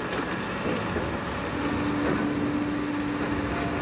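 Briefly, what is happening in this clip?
Hydraulic demolition excavators at work.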